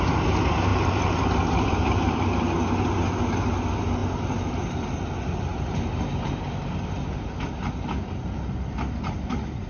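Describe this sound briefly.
Diesel locomotive running light past.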